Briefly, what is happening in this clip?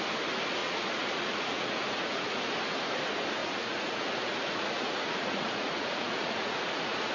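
Steady rush of a whitewater cascade tumbling over boulders, an even, unbroken noise of falling water.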